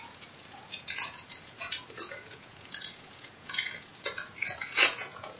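Trading cards being handled and sorted by hand: irregular light clicks and rustles of card stock and plastic, the sharpest about four and a half seconds in.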